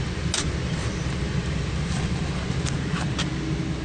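Steady low hum of the 2015 Volkswagen CC's idling 2.0-litre turbocharged four-cylinder, heard inside the cabin. A single sharp click about half a second in comes from handling the rear fold-down armrest and its storage lid.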